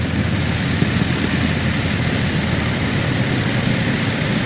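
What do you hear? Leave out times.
Boat engines running on the river, heard through an old cine camera's magnetic soundtrack.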